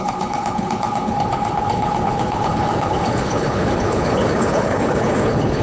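Steady rushing noise of ocean surf washing onto a beach. Over the first half a steady tone with fast, even ticking carries on, then stops about three seconds in.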